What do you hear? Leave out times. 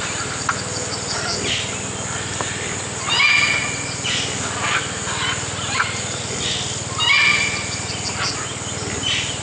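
A herd of white-lipped peccaries giving short harsh grunts and squeals at irregular intervals, a few of them loud, over a steady high insect drone.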